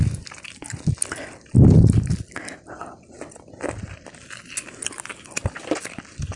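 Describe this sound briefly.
Close-miked fingers squeezing a lemon slice and mixing rice on a metal plate: soft squishing with many small ticks and crackles, and three louder, deeper thuds.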